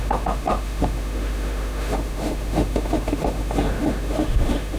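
A screwdriver and hands working the screws of the rubber feet on a small metal-cased preheater: a few sharp clicks about half a second to half a second in, then a run of light ticking and scraping as the screw is turned out.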